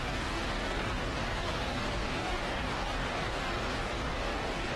fresh wind in the trees, near former waterworks, boilerhouse
(SD702, MKH8020)
Zehdenick, Germany